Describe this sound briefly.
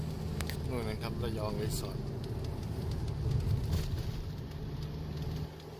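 Car interior noise while driving: a steady low engine and road rumble inside the cabin, its pitch stepping up and down with speed.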